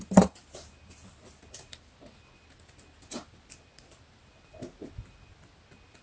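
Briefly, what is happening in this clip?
Soft, scattered rustles and light knocks of hands handling a crocheted yarn garment while working a yarn tail through the stitches with a needle.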